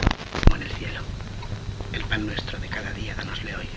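Two sharp pops on an old film soundtrack within the first second, where the picture cuts to a new scene. Low, murmured speech follows from about two seconds in, over a steady background hum and hiss.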